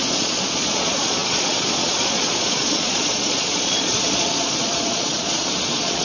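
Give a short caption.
Automatic arc welding machines welding excavator idler wheels: a steady, even hiss of the welding arcs.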